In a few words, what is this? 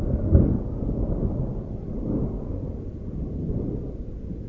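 thunder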